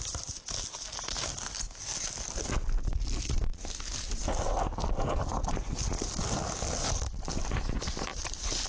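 Packaging being torn open by hand: a continuous crackle and crinkle with many quick snaps as the material rips and is pulled apart.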